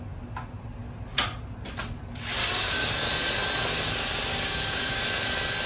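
A few light clicks, then about two and a half seconds in a cordless drill starts and runs steadily, driving a Surewinder in reverse to unwind a garage door torsion spring and let its tension off.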